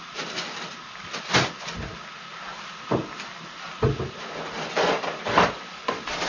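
Irregular household knocks and clatter, about six short thuds and clicks spread over several seconds, like cupboard doors or kitchenware being handled, over a faint steady hiss.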